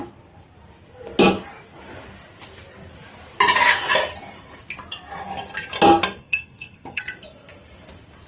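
Metal strainer and utensils knocking and scraping against a cooking pot as chicken pieces are lifted out of the stock: a few sharp knocks, the loudest about one and a half seconds in, and a short clattering scrape around four seconds in.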